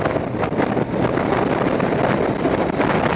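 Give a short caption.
Honda Crosstourer's V4 engine running steadily at road speed, heard from on the bike, under heavy wind rush on the microphone. The engine note rises and falls slightly a few times as the throttle changes.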